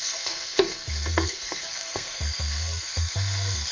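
Diced bacon sizzling as it fries in a nonstick pot, stirred and pushed around with a wooden spatula that knocks and scrapes against the pan many times.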